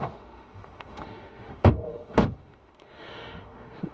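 Two wooden overhead cabinet doors thunking shut, one about half a second after the other.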